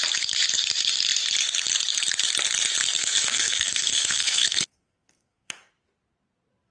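Dense, even rain-like patter of countless small taps, like heavy rainfall, that cuts off abruptly about four and a half seconds in. A single faint click follows.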